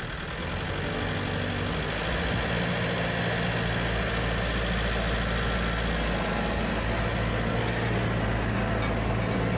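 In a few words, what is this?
tractor engine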